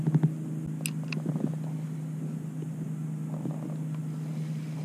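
A steady low mechanical hum at one even pitch, with a few light clicks and rattles of a spinning rod and reel being handled about half a second in.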